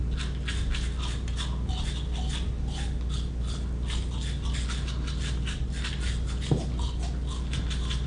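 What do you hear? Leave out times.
Three toothbrushes scrubbed against teeth in a performed trio, a dense run of rapid scratchy bristle strokes. The brushing is pitched, shaped by each player's mouth into high, medium and low tones.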